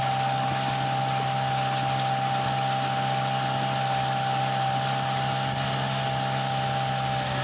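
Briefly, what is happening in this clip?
Small outboard motor on the towing boat running at a steady speed, with water rushing under the towed hull.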